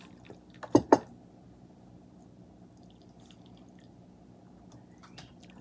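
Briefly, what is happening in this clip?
Teaware clinking as cups and pot are handled and set down during tea brewing.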